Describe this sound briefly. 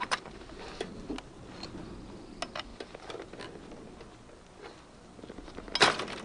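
Fencing pliers working barbed wire against a wooden fence post: scattered metallic clicks and scrapes as the wire is gripped and twisted.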